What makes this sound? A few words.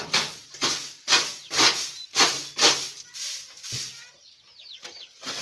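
broom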